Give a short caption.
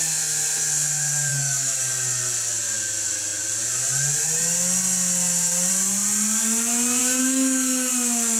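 Small reed-switched pulse motor (mini window motor) spinning up and running with a buzzing hum. Its pitch rises and falls several times as the rotor speeds up and slows down, over a steady high hiss.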